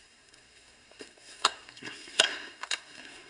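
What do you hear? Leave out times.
Plastic electrical connectors and wiring on a Toyota D4D diesel's SCV valves being worked loose by hand: scattered small clicks and knocks.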